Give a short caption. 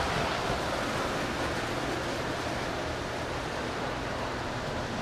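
Model trains running on O gauge three-rail metal track: a steady rumbling clatter of wheels on the rails.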